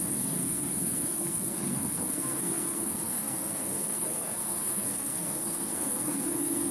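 Crickets chirping in a continuous, high-pitched night chorus.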